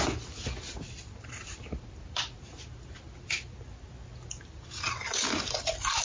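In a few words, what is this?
chip eating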